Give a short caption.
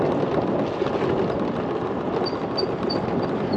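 Wind buffeting the microphone: a steady, rushing noise with no clear pitch and no let-up.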